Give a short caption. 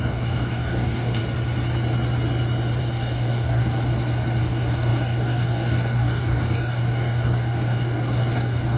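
Whirlpool top-load washer with an agitator running, a steady loud motor hum with a grinding, rattling drone, which the owner suspects comes from the pump.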